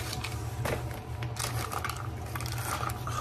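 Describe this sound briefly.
Soft rustling and scattered light clicks of small items being handled and packed into a denim tote bag, over a low steady hum.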